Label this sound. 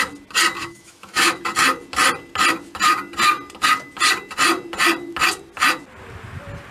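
file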